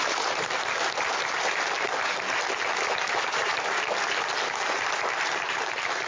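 Studio audience applauding steadily, many hands clapping together.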